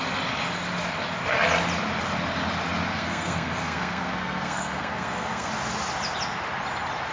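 Outdoor ambience: a steady low engine hum from a vehicle, with several short high chirps from birds and a brief rustle about a second in.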